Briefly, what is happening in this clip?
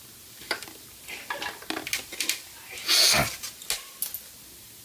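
Handling noise from a plastic-and-metal fan heater being turned over in the hands: scattered clicks and knocks.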